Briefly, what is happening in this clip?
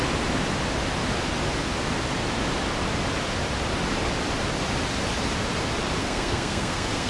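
The Mistaya River rushing through a narrow rock canyon: a steady, loud, unbroken rush of white water.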